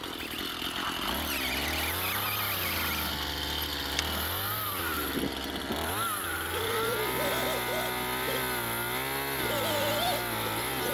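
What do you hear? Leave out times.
A motor vehicle's engine running, its low hum shifting up and down in pitch.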